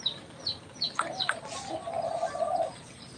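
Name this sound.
bird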